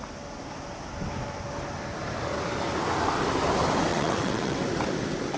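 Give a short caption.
A white minivan passing close by from behind and driving on ahead.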